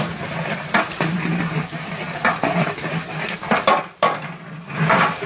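A long metal stirring rod scraping and knocking against the inside of a large metal cooking pot as a big batch of food is stirred. There are several sharp metal clanks and a steady hiss underneath.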